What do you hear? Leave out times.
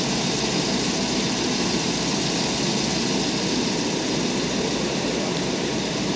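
An engine running steadily at idle, a low, even drone with no change in speed.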